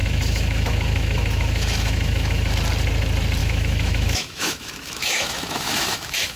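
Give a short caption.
Hand hammer striking metal at the steel packing strap of a crated Soosan hydraulic breaker.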